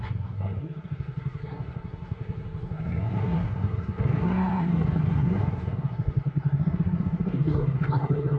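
A motorcycle engine running with a rapid, even pulsing beat, growing louder about three and a half seconds in and staying loud through the second half.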